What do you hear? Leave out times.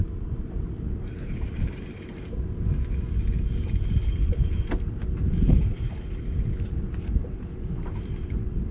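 Wind buffeting the microphone on an open boat, a gusting low rumble over a steady low hum, with a few sharp clicks and knocks.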